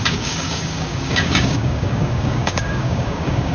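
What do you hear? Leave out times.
Long metal spatula scraping and clanking against a wok in quick, irregular strokes while oil sizzles.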